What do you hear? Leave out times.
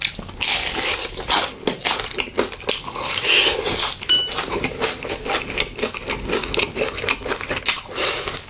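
Close-miked chewing of a mouthful of cream pasta.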